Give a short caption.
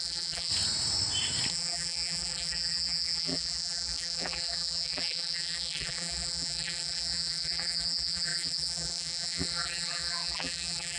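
Insects chirping in a steady high-pitched chorus.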